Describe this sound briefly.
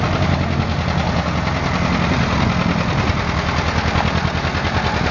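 1956 John Deere 720 LP tractor's two-cylinder engine running at a steady speed with a rhythmic exhaust beat while the tractor is driven slowly.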